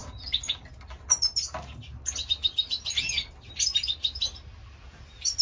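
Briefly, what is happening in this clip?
Canaries chirping.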